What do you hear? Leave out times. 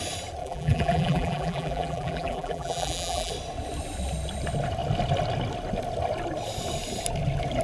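Scuba diver breathing through a regulator underwater.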